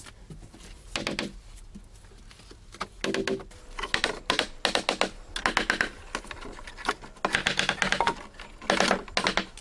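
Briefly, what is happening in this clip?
Bamboo poles and split bamboo knocking and clattering as they are handled and laid in place.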